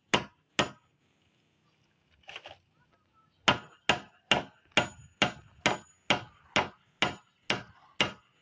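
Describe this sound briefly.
Steady hammering.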